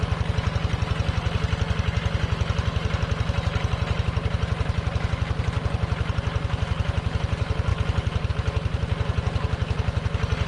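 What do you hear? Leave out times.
Kubota two-wheel hand tractor's single-cylinder diesel engine running at a steady, even beat under load as it pulls a plough through paddy mud.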